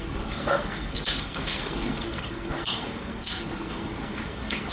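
A few sharp, crisp clicks and cracks over a quiet background, the loudest about a second in: crab and bug shells being broken open while eating a seafood boil.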